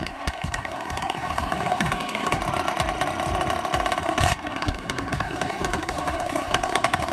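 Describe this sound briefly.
Yamaha RXT 135 drag bike's two-stroke single-cylinder engine running steadily at a fast idle.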